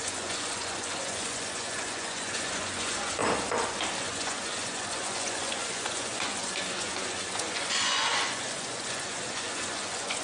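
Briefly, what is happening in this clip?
Red curry and coconut sauce simmering in a frying pan with a steady hiss, while a spoon stirs through the chicken and fruit, giving a few short scrapes and clicks now and then.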